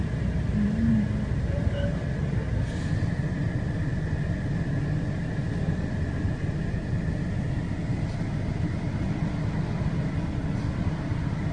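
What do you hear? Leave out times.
Steady low vehicle rumble, with a faint thin high tone running through much of it.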